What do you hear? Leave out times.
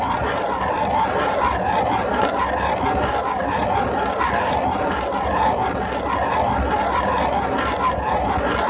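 Ballpoint pen scribbling rapidly back and forth on paper: a steady, continuous scratching.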